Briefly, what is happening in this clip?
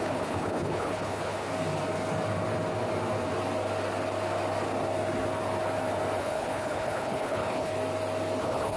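Vacuum cleaner running steadily, its hose sucking at a down jacket and the loose down feathers around it.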